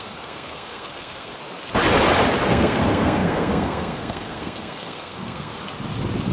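Steady rain with a sudden crack of thunder about two seconds in, which rumbles for a couple of seconds and dies away. Thunder builds again near the end.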